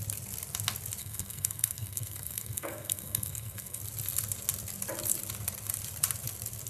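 Split firewood burning in the open firebox of a wood stove, crackling and hissing with frequent small pops over a low steady rumble.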